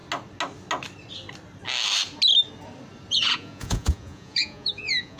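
Javan myna calling: a run of quick clicking notes, then a loud harsh screech about one and a half seconds in, followed by short whistles and gliding whistled notes toward the end. There are two knocks about three and a half seconds in.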